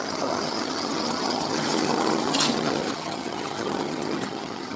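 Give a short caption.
Bachmann model of a BR Standard Class 4 steam locomotive running along model railway track, its motor and wheels on the rails making a steady whirring rumble that grows louder as it approaches.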